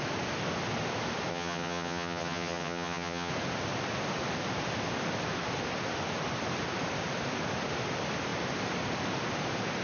Roaring River State Park - Flowing River
After a night of rains a previously dry river begins flowing heavily.
Recorded with a Zoom H5
Missouri, United States, 11 April 2022, 10:58